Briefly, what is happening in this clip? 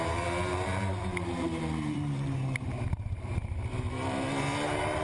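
Racing motorcycle engine heard from a camera mounted on the bike behind the fairing.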